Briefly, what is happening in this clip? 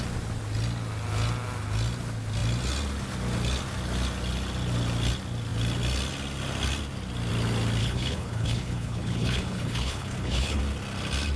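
Longtail boat engine running steadily as the boat travels, a deep continuous drone with a hiss of wind and water over it.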